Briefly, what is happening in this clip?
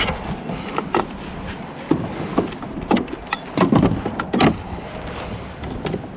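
Irregular knocks and clatter against a plastic fishing kayak as a landing net and a freshly landed bass are handled.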